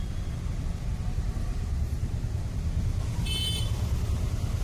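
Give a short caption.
Steady low rumble.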